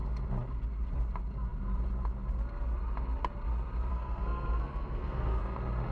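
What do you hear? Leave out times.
Open-top car's engine driven hard through an autocross course.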